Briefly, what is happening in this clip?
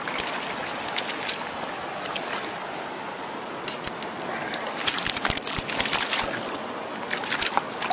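Shallow river water rushing steadily over stones.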